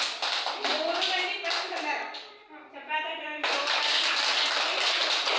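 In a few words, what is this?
applause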